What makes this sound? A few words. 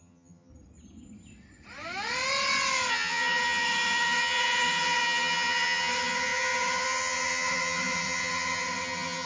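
drone rotors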